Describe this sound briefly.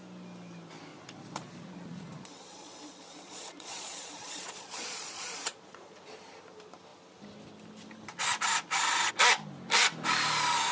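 Cordless drill boring camera holes into a car's side-mirror housing, run in several separate bursts.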